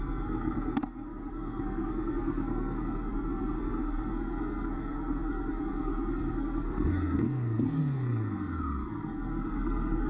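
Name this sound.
motorcycle engine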